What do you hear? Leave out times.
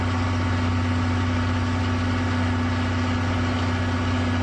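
Underfloor DMF15HZ-G diesel generator engine of a JNR Suhafu 14 coach running at a steady speed, with a constant low hum, supplying the train's service power for air conditioning and lighting.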